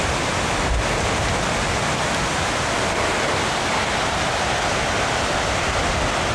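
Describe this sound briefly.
Steady rushing hiss of floodwater running down a normally dry rambla (a dry gully) after a heavy rainstorm.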